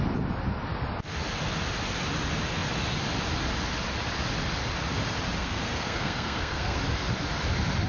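Wind on the microphone with street traffic noise, then, after a sudden cut about a second in, the steady rushing hiss of a large fountain's many water jets splashing into its basin.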